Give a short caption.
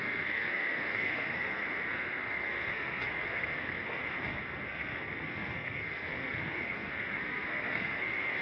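Ocean surf washing in the shallows, with wind on the microphone: a loud, steady rush of noise.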